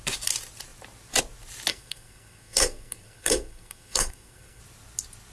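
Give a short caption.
Hands squishing, folding and pressing glossy slime, making irregular sticky clicks and pops as it pulls apart and traps air.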